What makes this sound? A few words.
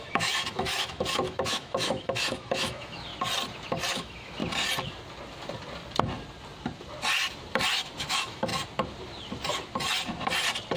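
bamboo scraping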